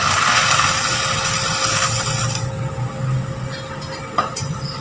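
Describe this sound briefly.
Stick welding on steel tubing.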